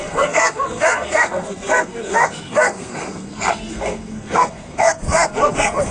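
Dogs yapping in a continuous run of short, high barks, about two or three a second.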